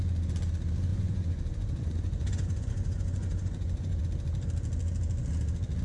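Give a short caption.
Quad (ATV) engines running at low revs: a steady low hum, with a few brief rises as the quads pull away slowly over the muddy track.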